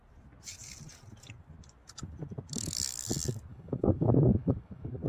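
Fishing rod and reel being handled close to the microphone: two short hissing scrapes, then a run of knocks and rattles that is loudest in the second half.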